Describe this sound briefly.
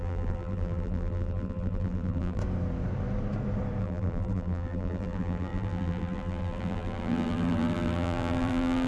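BMW E36 328's straight-six with a loud exhaust, heard from inside the cabin while driving. The engine note climbs slowly under load and drops sharply a few times as it shifts up, over steady road and wind noise.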